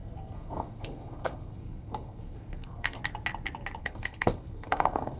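Backgammon checkers clicking as they are set down on the board, then dice rattled quickly in a cup for about a second and a half and thrown onto the board, the loudest clatter, about four and a half seconds in.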